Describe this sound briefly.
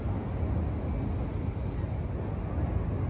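Steady low rumble of outdoor city background noise.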